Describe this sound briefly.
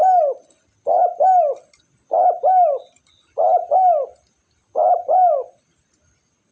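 Spotted dove (tekukur) cooing over and over.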